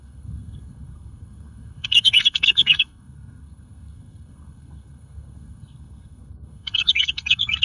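A wild white-eared bulbul singing: two short bursts of quick, warbled notes, each about a second long, the first about one and a half seconds in and the second near the end, over a faint low hum.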